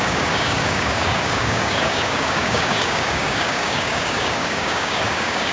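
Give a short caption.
Steady rain falling, an even hiss with faint scattered drop ticks.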